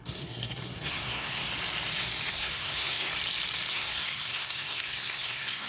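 A marinated black bear roast sizzling in a pan of hot bacon grease as it is seared to brown the outside. The frying starts as the meat goes in and swells to a steady sizzle about a second in.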